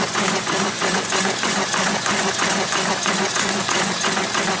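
Horizon paper-finishing machine running: the steady, rhythmic clatter of its stitching and conveyor mechanisms, beating at a few strokes a second.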